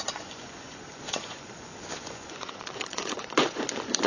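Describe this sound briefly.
Crinkling of a plastic bacon package as it is handled.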